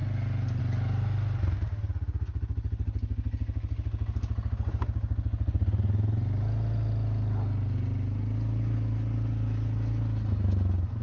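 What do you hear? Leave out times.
Quad bike (ATV) engine running as it drives along, a steady low engine note.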